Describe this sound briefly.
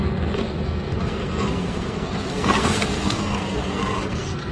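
Axial SCX10 III 1/10-scale RC crawler's brushless motor and geared drivetrain whining.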